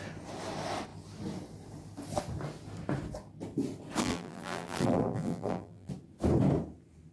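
A cardboard box being handled and a fabric-covered gun case slid out of it, with rustling, scraping and light knocks. A heavier dull thump about six seconds in as the case is set down on a wooden table.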